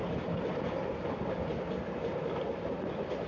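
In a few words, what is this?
train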